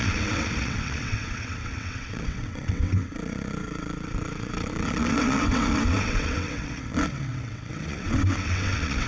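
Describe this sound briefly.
Dirt bike engine revving up and easing off in repeated surges as it rides a rough motocross track, heard from a helmet-mounted camera. Frequent sharp thuds and clatter from the bike hitting bumps and ruts.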